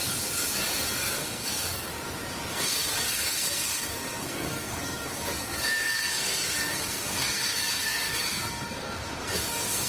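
Freight train of coal hopper cars rolling past close by: steady wheel-on-rail rumble that swells every second or two, with faint thin wheel squeals.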